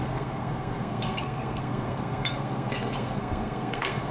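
Light clinks of glass and metal bar tools being handled, a glass bottle and a metal jigger or mixing glass knocking together as a measure of vodka is poured. There is a sharper clink at the very start, then a few scattered ones, over a steady low hum.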